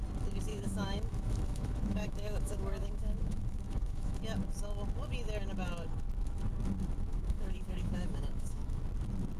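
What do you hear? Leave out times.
Steady low rumble of a car's engine and tyres, heard from inside the cabin while driving, with faint voices talking now and then underneath.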